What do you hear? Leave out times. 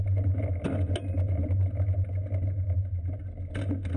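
Ride noise of a moving bicycle picked up by a seat-post-mounted GoPro Hero 2: a loud, steady low rumble of road vibration and wind.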